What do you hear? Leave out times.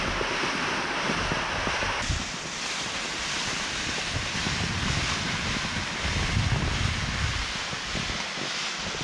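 Steady rushing wind.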